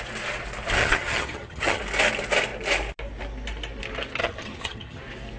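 Plastic sachet strips of detergent crinkling and rustling in irregular bursts as they are grabbed and handled. The sound cuts off suddenly about two and a half seconds in, leaving a few faint light ticks.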